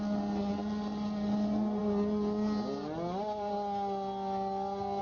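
Tuned two-stroke scooter engine held at high revs with a steady high-pitched drone, climbing to a higher pitch about two and a half seconds in and holding there.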